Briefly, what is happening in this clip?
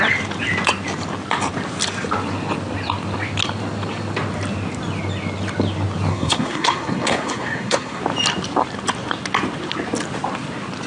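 Biting and chewing of mango slices, with the skin peeled off by fingers in between.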